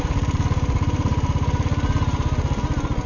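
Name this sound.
motorcycle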